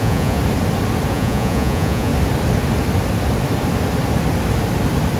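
Fast-flowing monsoon river rushing past: a steady, even hiss of water.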